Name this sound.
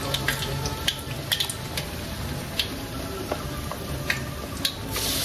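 deep frying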